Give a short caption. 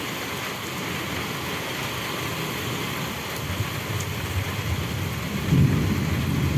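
Thunderstorm: steady rain hissing throughout while thunder rumbles.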